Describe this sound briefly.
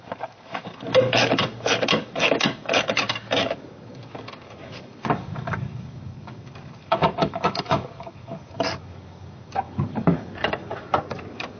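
Hard plastic engine-bay parts being handled and pressed back into place (the engine cover and air-intake housing): quick clicks and knocks in clusters.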